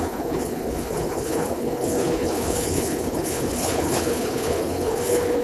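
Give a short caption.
Hyundai elevator car travelling upward: a faint, steady hum and rumble of the moving car with a thin, steady mid-pitched whine from the drive.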